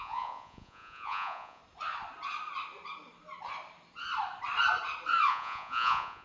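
Chimpanzees screaming: a run of loud, high, wavering cries, about two a second, building louder in the last few seconds and cutting off suddenly at the end.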